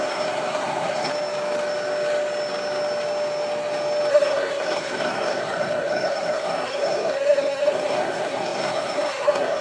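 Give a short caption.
Bagless upright vacuum cleaner running steadily: a constant rush of air with a steady motor whine.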